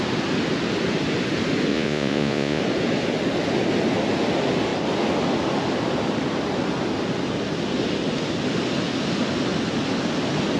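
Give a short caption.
North Sea surf breaking close in on the beach, a continuous rushing wash of waves.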